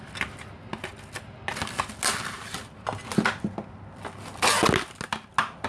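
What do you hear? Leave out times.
A metal spoon clinking and scraping against a stainless steel bowl in quick irregular strokes while stirring raw fish pieces with cornstarch.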